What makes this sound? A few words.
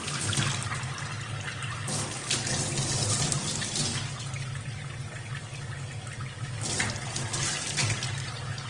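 water tap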